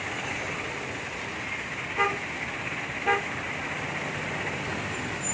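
Steady street traffic with a vehicle horn giving two short toots about a second apart.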